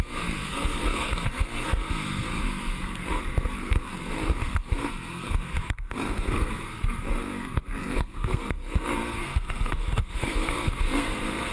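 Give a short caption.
Honda CRF250R's 250 cc four-stroke single-cylinder engine revving up and down again and again as the dirt bike is ridden hard around a motocross track, close to the microphone, with many short knocks and rattles from the rough ground.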